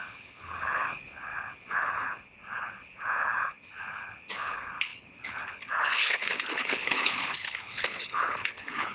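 A person breathing hard in quick, even breaths, about one and a half a second, under a thin steady high tone. From about six seconds in, a louder rustling of leaves and branches brushing past joins in.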